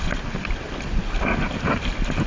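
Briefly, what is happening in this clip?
River water running and splashing around a person standing in it, with scattered short knocks and splashes.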